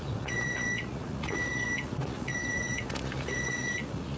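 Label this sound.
microwave oven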